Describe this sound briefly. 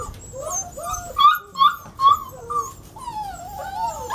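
A litter of Walker hound puppies whining and yipping, many short high calls overlapping one after another.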